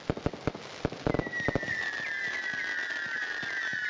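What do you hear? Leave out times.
Lesli King of Siberia 120-shot firework display box (a multi-shot cake) firing.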